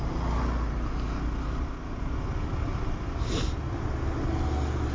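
Honda CBR single-cylinder motorcycle engine running steadily at low revs with road and wind noise, the bike held to a slow pace behind a bus. A brief hiss comes about three and a half seconds in.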